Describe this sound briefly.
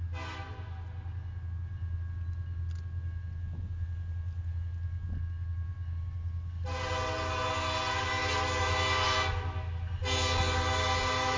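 Freight train led by an EMD SD70M-2 diesel locomotive approaching, its engine rumble growing steadily louder. The locomotive's air horn sounds a brief toot.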